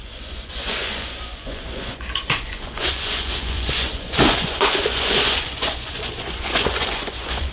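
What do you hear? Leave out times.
Rustling and crinkling of trash, paper and plastic being handled and shifted, broken by scattered clicks and a few sharp knocks.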